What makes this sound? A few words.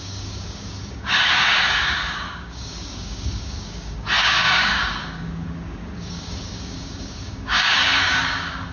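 breathing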